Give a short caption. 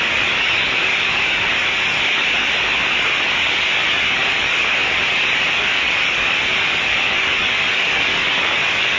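Radio-controlled trainer model plane's engine and propeller heard from a camera mounted on the plane, a loud, steady, hissing drone with rushing air.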